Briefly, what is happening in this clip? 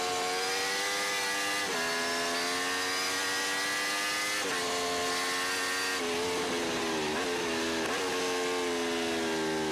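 Aprilia RSV4 V4 engine under hard acceleration.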